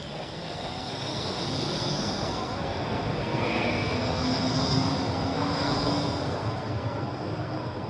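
A tram passing close by. Its running noise swells to a peak about five seconds in and fades, with a high steady whine above it that stops just before the end.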